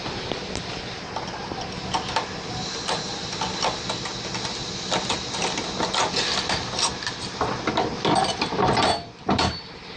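Irregular metallic clicks and knocks of door hardware being handled, growing denser, with a cluster of louder clanks near the end, over a steady background hiss.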